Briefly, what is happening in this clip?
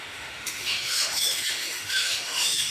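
Mustard oil heating in an aluminium kadai, sizzling and crackling unevenly as it gets hot enough to fry fish.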